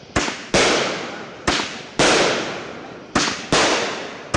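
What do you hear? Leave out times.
Aerial fireworks going off in quick succession.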